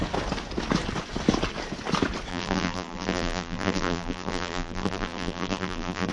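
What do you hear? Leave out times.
Hoofbeats of a ridden horse moving on in a steady gait, a run of repeated dull knocks over a low rumble.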